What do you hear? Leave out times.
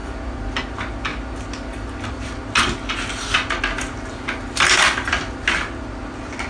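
Parts of a replica pulse rifle being handled and fitted together: irregular clicks, clacks and knocks.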